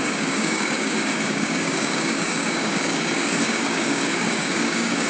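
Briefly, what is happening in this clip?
Inline skate wheels rolling over asphalt: a steady, gritty rolling rumble that keeps on without a break.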